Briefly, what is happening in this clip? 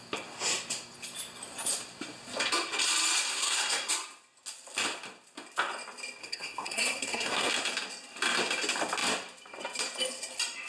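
Steel chain rattling and clinking as it is pulled link by link from around a metal toolbox and gathered up by hand. It comes in irregular spells.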